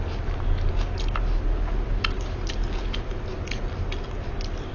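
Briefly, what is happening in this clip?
Close-up chewing of a mouthful of crisp lettuce salad: many short wet crunches and mouth clicks, over a steady low hum.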